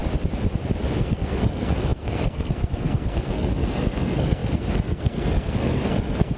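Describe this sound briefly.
Wind rushing and buffeting over the microphone of a camera on a moving motorcycle, with the motorcycle's engine running steadily underneath.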